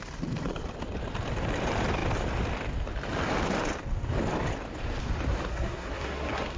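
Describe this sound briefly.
Wind buffeting a GoPro action camera's microphone while skiing downhill, with skis hissing and scraping over the snow. The rush swells and fades in irregular surges.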